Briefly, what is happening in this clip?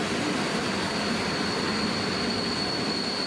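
Long locomotive-hauled passenger train, led by a Pesa Gryf (EU160) electric locomotive, braking into a station with a high steady wheel and brake squeal over rolling noise.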